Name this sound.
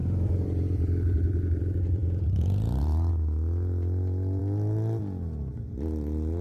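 ATV engine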